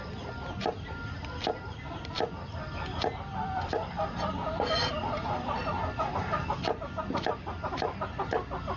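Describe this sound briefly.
Steel cleaver chopping okra on a wooden chopping board.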